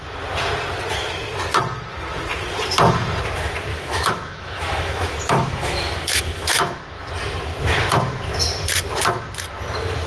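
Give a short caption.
Squash rally.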